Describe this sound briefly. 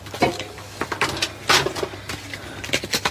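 Hands handling craft supplies on a craft mat: scattered light clicks, taps and rustles.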